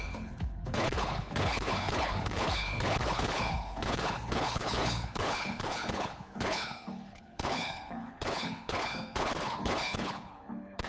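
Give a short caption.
Two pistols fired in rapid, overlapping strings at steel targets, the steel plates ringing with a metallic clang after the hits.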